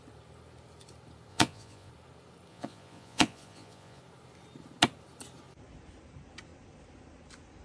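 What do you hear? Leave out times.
Heavy cleaver chopping fish into pieces on a wooden log chopping block.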